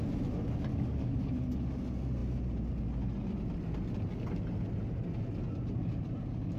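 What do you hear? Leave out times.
Engine and road noise of an old 4x4 heard from inside its cabin while driving.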